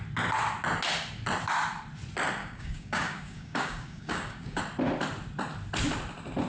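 A table tennis rally: the ball clicking sharply off the bats and the table top, a few hits a second at an uneven pace, thinning out near the end.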